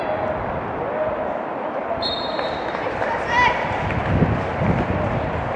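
Youth football match: shouts and calls from players and spectators over an open-air hiss, with a short, flat, high whistle a little over two seconds in and two dull thumps about a second later.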